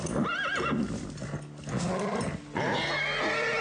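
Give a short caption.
A horse whinnying and neighing several times in shrill rising-and-falling calls, with knocks of its hooves in the stall. The horse is agitated and restless.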